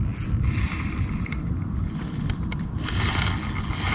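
Spinning reel under load from a large hooked fish: fine ratchet-like clicking in short spells, strongest about two and a half seconds in and again near the end, over a steady low rumble.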